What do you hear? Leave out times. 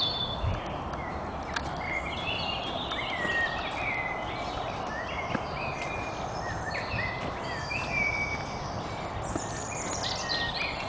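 Several wild songbirds singing at once: many short, overlapping whistled and trilling phrases, over a steady hiss of background noise.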